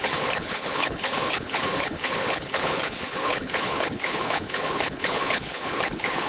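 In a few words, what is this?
paper bowl machine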